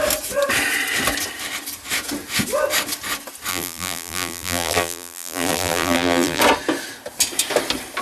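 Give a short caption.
Pipe wrench and pliers scraping and grating on a badly rusted kitchen sink basket strainer and its drain slip nut as they are worked loose, with irregular rasping and clicking.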